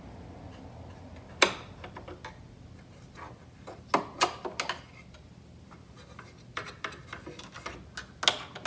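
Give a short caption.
A small brush scrubbing and tapping inside the bobbin area of a Janome 2212 sewing machine to clear out lint, making faint irregular scratches and clicks.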